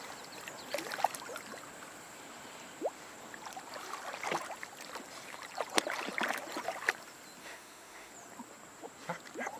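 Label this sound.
water splashing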